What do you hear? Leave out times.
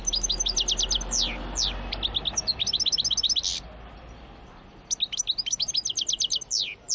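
European goldfinch singing.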